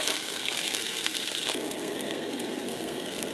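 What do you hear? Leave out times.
Food sizzling as it fries in hot fat.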